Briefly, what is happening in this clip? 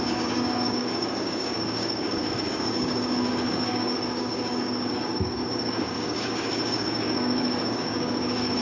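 Hand sanding of the welded crack on an aluminium alloy wheel rim with an abrasive pad, over a steady high-pitched whine and hum of shop machinery running throughout.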